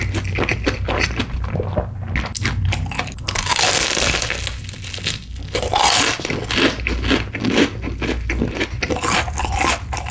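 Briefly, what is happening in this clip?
Close-miked crunching and chewing of a corn dog coated in crushed Cheetos.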